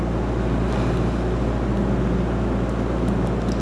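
Steady low hum and noise in the background, with a few faint ticks near the end.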